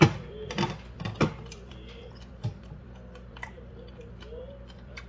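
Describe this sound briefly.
Close-miked eating of crisp pan-fried dumplings.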